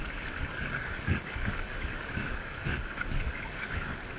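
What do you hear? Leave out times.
Stand-up paddleboarding on the sea: water sloshing against the board and paddle, with low wind rumble on the microphone.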